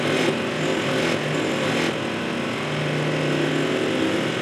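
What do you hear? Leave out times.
Tormach 8L CNC lathe running, its spindle turning an aluminum bar while a turning tool cuts the bar's end dry, without coolant.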